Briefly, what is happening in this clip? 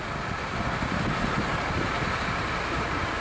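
Blackpool Pantograph tram car 167 running slowly along the street track as it draws up to the stop, a steady running noise of motors and wheels on rails.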